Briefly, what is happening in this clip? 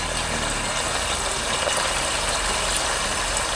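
Olive oil sizzling steadily in an aluminium mess tin over a gas camping stove, with a low rumble under it. It starts with a short rasping rhythm.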